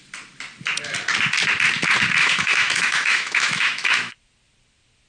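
A congregation applauding, starting about half a second in; the sound cuts off abruptly to silence about four seconds in.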